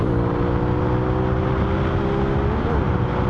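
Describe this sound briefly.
Suzuki SV650's V-twin engine running at highway speed under heavy wind rush on the microphone.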